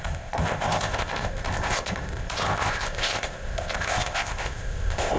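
Small hard plastic figure parts handled and clicked together, with rustling, in a run of irregular clicks and scrapes.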